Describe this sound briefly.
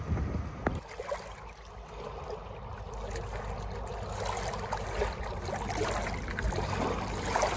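Small waves washing in and out over a pebble-and-boulder lakeshore, the water swelling and fading in uneven surges.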